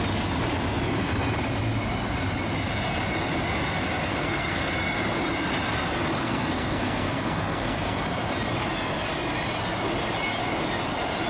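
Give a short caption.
CSX intermodal freight train's double-stack and trailer cars rolling past at speed, wheels clattering steadily on the rails, with a faint wheel squeal now and then.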